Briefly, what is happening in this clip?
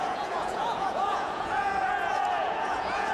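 Spectators and corner coaches in an arena shouting and calling out over one another, a steady din of many voices during a full-contact karate bout.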